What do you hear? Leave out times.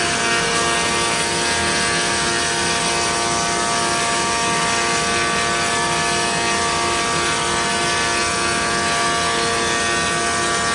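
Wood molder running steadily as it cuts a board into trim molding.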